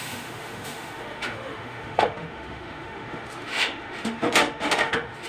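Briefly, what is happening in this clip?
A portable butane stove and its carrying case being handled.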